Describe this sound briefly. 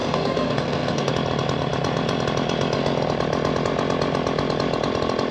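Gas two-stroke string trimmer running steadily at working speed.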